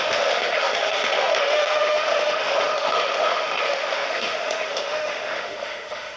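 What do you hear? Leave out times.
Audience applauding with some cheering.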